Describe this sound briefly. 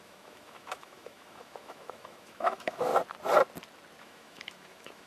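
Plastic fork stirring instant noodles in a paper cup, scraping and clicking against the cup.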